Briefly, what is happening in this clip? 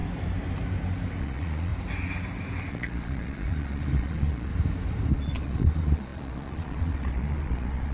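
Road traffic going by.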